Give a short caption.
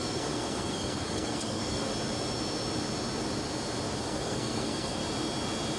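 Steady flight-deck noise of a Boeing 737-200 in descent: the drone of its Pratt & Whitney JT8D-17A turbofans and the rush of air around the cockpit, with several thin, steady high-pitched whines on top.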